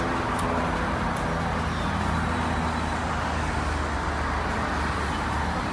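Car engine running steadily with road or traffic noise: a constant low hum with an even noisy wash over it.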